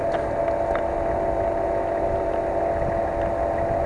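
Engine of a mud-plugging, modified Nissan Patrol running steadily with a constant pitch, the truck bogged in a deep rut.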